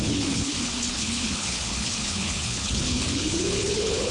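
Steady rain falling in a thunderstorm, an even hiss of drops with a low rumble underneath.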